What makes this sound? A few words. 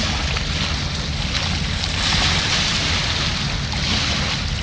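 waves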